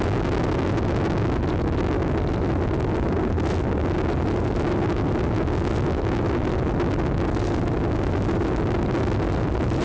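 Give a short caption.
Steady rushing noise with a constant low hum from an FPV model plane's onboard audio feed, while the plane glides with its motor drawing almost no current.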